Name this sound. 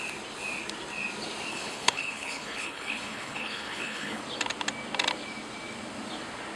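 chirping animal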